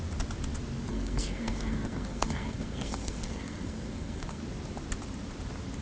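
Typing on a computer keyboard: a quick, irregular run of key clicks as text is typed out.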